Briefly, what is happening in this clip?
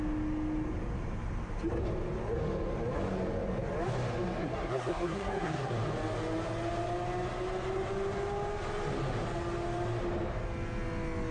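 Lamborghini Aventador SV's naturally aspirated V12 breathing through a catless Fi Exhaust system, heard from inside the cabin on the move. The engine note rises and falls through several pulls.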